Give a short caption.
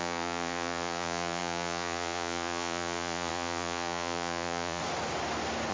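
Boat engines running steadily at close range as boats push through a sluice gate against the current, over the loud rush of white water churning through the gate.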